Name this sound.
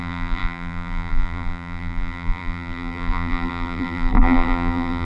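trolleybus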